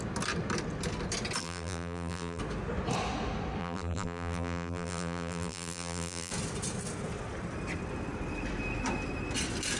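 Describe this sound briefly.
Coins being fed into a railway ticket vending machine and dropping inside it: a series of sharp metallic clicks and clinks.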